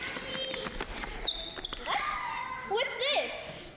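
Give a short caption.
Children's voices calling and shouting, with thuds and knocks of feet on a stage floor.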